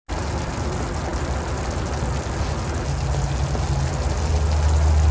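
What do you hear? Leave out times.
Tomato and egg sauce simmering in a frying pan on a gas burner: a steady bubbling hiss with a low hum underneath, and a couple of light clicks as avocado and olives go into the pan.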